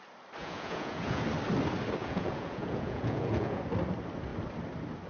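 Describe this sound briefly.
Steady rain.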